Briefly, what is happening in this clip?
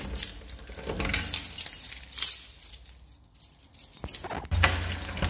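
A bunch of keys jangling and clinking, with scattered short clicks, as a key is worked in a door lock to unlock it.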